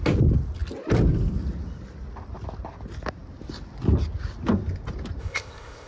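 Rear doors of a Ford Transit Custom van, fitted with slam locks, being shut: two loud bangs less than a second apart. A few seconds later come two lighter knocks with small clicks.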